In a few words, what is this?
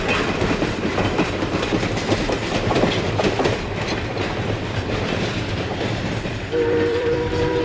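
steam train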